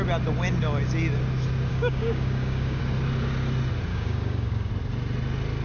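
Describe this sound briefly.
Utility side-by-side (UTV) engine running steadily while it drives along a dirt and gravel track. The drone shifts in pitch a few times as the speed changes.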